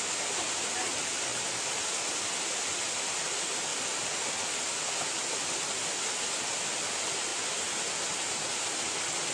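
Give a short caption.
Waterfall pouring steadily: an even, unbroken rush of falling water, mostly a bright hiss.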